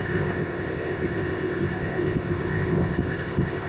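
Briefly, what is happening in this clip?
Steady hum over an uneven low rumble.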